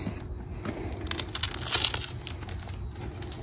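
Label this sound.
rustling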